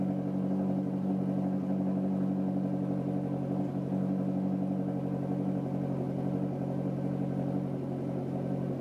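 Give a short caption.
Lotus Esprit engine, fitted with an aftermarket Larini exhaust, starting up.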